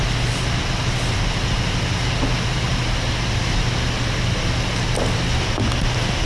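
Stylus tapping and clicking on a tablet screen while handwriting, a series of light, irregular clicks starting about four and a half seconds in, over a steady electrical hum and hiss.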